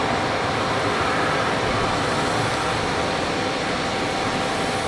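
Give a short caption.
Boeing 737-400's CFM56-3 turbofan engines running at taxi power as the airliner taxis past: a steady jet noise with a thin whine.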